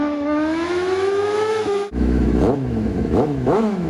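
Kawasaki Ninja ZX-9R's inline-four engine accelerating hard, its pitch climbing steadily for about two seconds. After a sudden cut, the engine is revved in three quick blips.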